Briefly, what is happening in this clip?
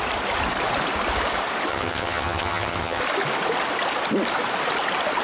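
Creek water running steadily, an even rushing noise.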